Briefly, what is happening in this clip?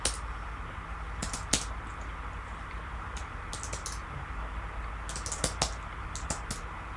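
Computer keyboard keystrokes: faint, sharp clicks in short irregular bursts of typing with pauses between, as terminal commands are typed.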